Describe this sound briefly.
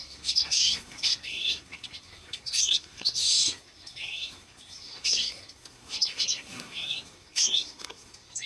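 Caged finches chirping.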